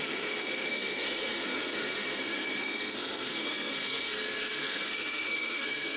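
Carpet cleaner's motor running steadily and loudly, with a high whine over its rush of air.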